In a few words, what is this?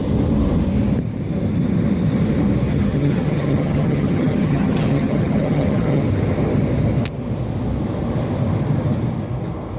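train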